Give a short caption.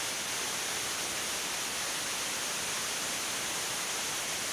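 Steady, loud rushing hiss of airflow over a camera mounted outside on an aircraft's wing in flight, with no engine tone standing out.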